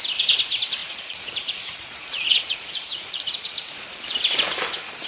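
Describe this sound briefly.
A flock of small songbirds at a feeder chirping and twittering continuously, high and busy, with many small clicks and ticks mixed in.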